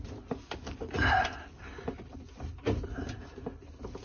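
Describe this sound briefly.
Handling noise of hands working at water hoses and fittings in a cramped boat compartment: scattered small clicks, knocks and rustles.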